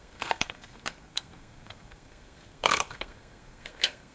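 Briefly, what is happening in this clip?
Thin steel hem trim being worked by hand up over the edge of a steel wall panel.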